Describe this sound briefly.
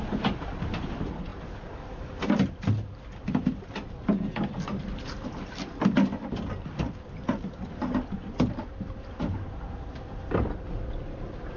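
Wind and sea water around a small fishing boat, with a faint steady hum.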